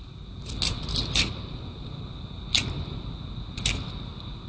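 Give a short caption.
Cupronickel 50p coins clinking against each other as they are shuffled by hand, one coin at a time.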